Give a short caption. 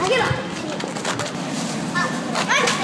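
Children's high-pitched voices calling and squealing as they play.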